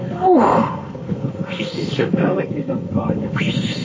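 Mostly voices: a loud exclamation of "ooh" about half a second in, then fainter talk over a low, steady background noise.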